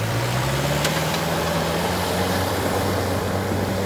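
Modified jeep's engine pulling through deep mud, its pitch rising over the first two seconds or so and then holding steady, over a constant hiss of tyres churning mud and water.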